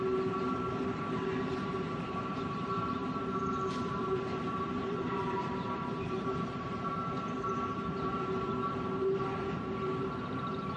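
Freight train of coal hopper wagons rolling past, with several steady high-pitched tones running over the rumble of the wheels throughout.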